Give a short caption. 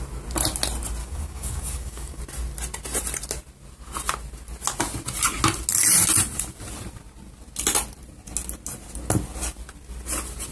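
Paper and thin card being handled and pressed onto a small paper box: crinkling, rustling and small clicks over a low steady hum.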